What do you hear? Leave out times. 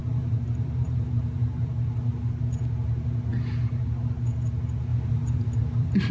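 A steady low hum.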